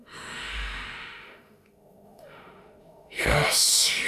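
A man's voice sighing: a long breath out, then a louder, harsher breath starting about three and a half seconds in.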